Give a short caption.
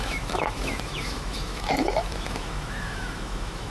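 Sharp clinks and taps of a serving spoon and a small glass jar as food is served onto a banana leaf.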